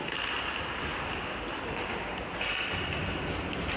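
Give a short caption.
Ice hockey play in an echoing rink: skate blades scraping the ice, with scattered sharp clacks of sticks and puck.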